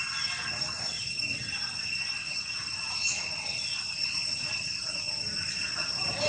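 Steady drone of insects: two unbroken high-pitched tones, with faint scattered small sounds over it.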